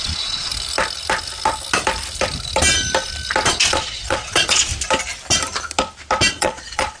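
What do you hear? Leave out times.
Angle grinder cutting into a concrete block wall, scoring out the opening for an electrical box. It runs loud with a high whine in two long cuts.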